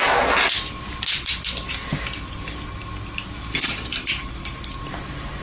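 Plastic spoon scraping and clicking against a plastic compartment spice box: a rough scrape lasting about a second at the start, then scattered light clicks and taps.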